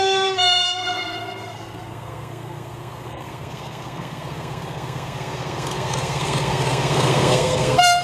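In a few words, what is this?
freight train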